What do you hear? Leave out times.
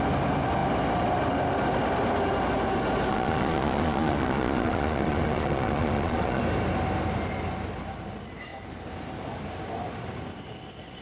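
V/Line N class diesel-electric locomotive hauling a passenger train into the platform: its diesel engine hum grows louder as it approaches and passes.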